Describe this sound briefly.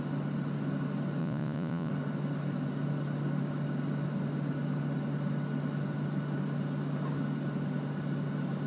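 Steady cabin drone of a Boeing 737-800 on the ground with its CFM56 engines at idle: a strong low hum with several thin, steady higher tones over an even rushing noise.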